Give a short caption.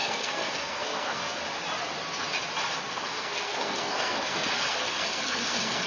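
Hydraulic excavators working a pile of broken concrete: diesel engines and hydraulics running, with a whine that wavers up and down in pitch and the scrape and clatter of rubble in the buckets.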